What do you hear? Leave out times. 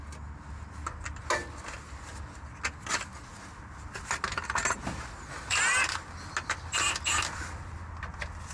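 Metal clinks and clatter of hand tools and sockets working under a car.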